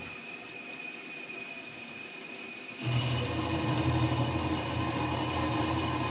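Metal-cutting band saw starting up and running, with a steady high whine from the blade and drive. About two and a half seconds in it grows louder and deeper as the blade bites into the steel workpiece, then cuts off suddenly.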